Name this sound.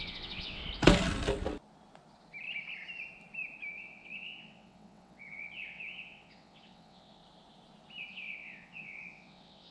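songbirds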